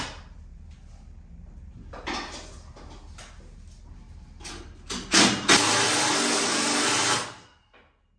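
Cordless power driver running for about a second and a half near the end, driving home a brush guard mounting bolt, after a few short knocks and clicks of the tool being handled.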